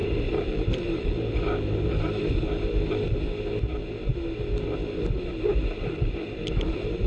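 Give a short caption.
Jet ski engine running at speed, heard from the rider's seat over choppy water, with occasional knocks as the hull hits the waves.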